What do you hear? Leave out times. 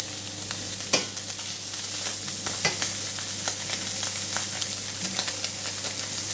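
Pork steaks searing in a smoking-hot nonstick frying pan: steady sizzling. The spatula knocks and scrapes on the pan several times as the steaks are turned.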